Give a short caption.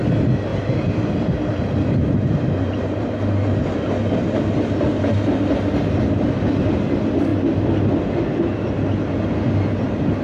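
CSX double-stack intermodal freight train's container well cars rolling steadily past, a continuous low noise of the cars with scattered clicks of wheels on the rail.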